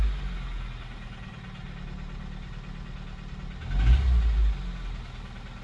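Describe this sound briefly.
Honda K20A4 2.0-litre four-cylinder engine of a 2003 CR-V idling with a steady, rapid knocking-tapping noise that a fresh valve adjustment has not cured; the owner starts to suspect a rod or something moving around in the bottom end.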